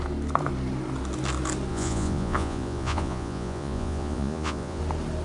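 Low steady hum with a few faint, short plastic clicks from an office chair's plastic headrest being worked onto the guides on its backrest.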